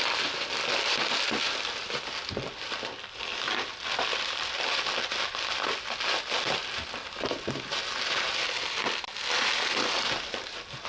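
Plastic packaging crinkling and crackling as it is pulled open and unwrapped by hand, with sharp crackles every second or so.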